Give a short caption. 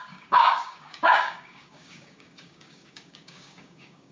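Small Brussels Griffon dogs barking in play-fighting: sharp, high barks in quick runs.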